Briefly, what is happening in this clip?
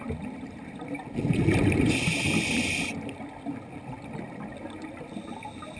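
Muffled water noise heard from inside an underwater camera housing.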